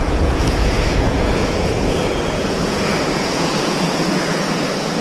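Steady rushing of a waterfall, with low wind rumble on the microphone that drops away about three and a half seconds in.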